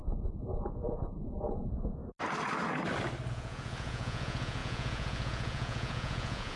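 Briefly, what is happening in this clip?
Aftermath of a motorcycle crash.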